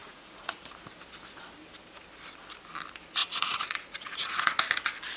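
Pages of a book being handled and flipped. A few faint paper clicks come first, then about halfway through a quick run of page-turning with loud crackling and rustling of paper.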